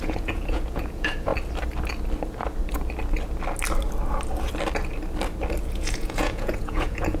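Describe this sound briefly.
Close-miked eating: biting and chewing crisp Korean fried food (twigim), with sharp crunches, crackles and wet chewing. A few louder crunches stand out among the steady chewing.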